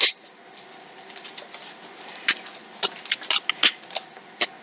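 Plastic water bottle crackling and clicking as it is handled and drunk from: a lone click, then a quick irregular run of sharp clicks about two seconds in.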